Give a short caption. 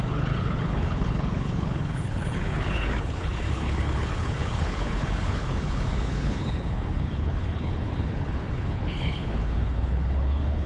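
Busy city road traffic: engines and tyres running steadily, with vehicle horns tooting briefly now and then.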